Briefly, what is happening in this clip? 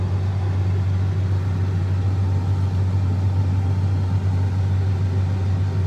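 John Deere X9 combine harvester running while harvesting wheat, heard from inside the cab.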